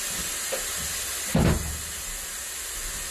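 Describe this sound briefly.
Kitchen tap running steadily into a stainless-steel sink, filling it with soapy dishwater. A few short knocks and clinks from dishes being handled.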